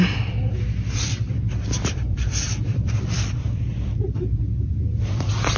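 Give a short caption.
Rustling and brushing of packaged plush throw blankets being handled and shifted on a store shelf, over a steady low hum.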